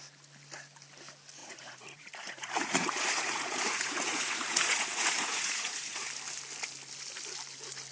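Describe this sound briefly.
Leonberger dogs splashing through shallow water as they wade out of a pond onto the bank.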